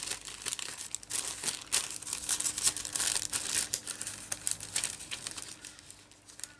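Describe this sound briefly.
Plastic laminating pouch crinkling and rustling as it is handled and lined up by hand.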